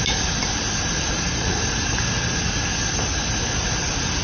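Steady low hiss of room tone and recording noise, with one faint click about a quarter second in.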